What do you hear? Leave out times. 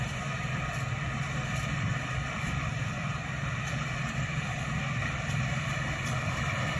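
Combine harvester running while cutting sunflowers: a steady engine drone under a whine from the threshing machinery.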